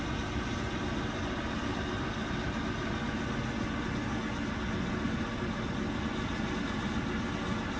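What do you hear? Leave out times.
Grapple truck engine running steadily at idle.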